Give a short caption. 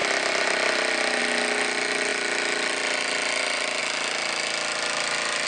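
Wilesco D18 toy steam engine running, a steady mechanical whirr whose pitch drifts slowly up and down as its speed wanders.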